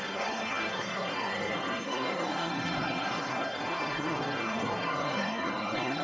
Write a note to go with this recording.
End of the mass in the Sint-Rombouts cathedral. Baptisms of children and organ, people going out of the cathedral, silence coming back.